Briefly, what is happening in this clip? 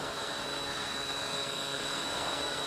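Electric motor and pusher propeller of a Bixler2 foam RC plane running with a steady high whine, heard from the plane's onboard camera. Heavy rushing air over the airframe and microphone swells several times as the plane is buffeted in high wind.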